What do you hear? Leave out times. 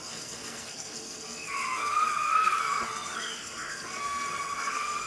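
An animal squealing in distress after being seized by a predator.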